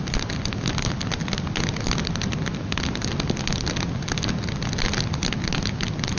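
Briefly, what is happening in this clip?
Wood log fire crackling, with irregular sharp pops and snaps over a steady low rush of burning flames.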